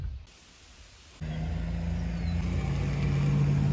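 A single click at the start, then a quiet stretch, then an engine sets in suddenly about one and a half seconds in with a steady low hum, its pitch stepping down a little partway through.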